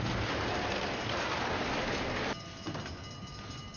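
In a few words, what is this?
noise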